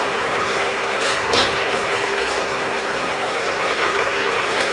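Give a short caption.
Tomato-onion curry gravy simmering in a steel pan, a steady soft bubbling hiss.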